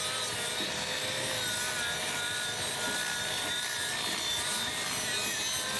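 Radio-controlled model helicopter flying aerobatics, its motor and rotor running as a loud, steady buzz whose pitch keeps wavering up and down as it manoeuvres.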